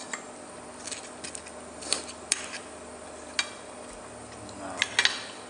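Metal fork and knife clinking and scraping against a ceramic plate while eating: scattered sharp taps, with a cluster of the loudest about five seconds in, over a steady faint hum.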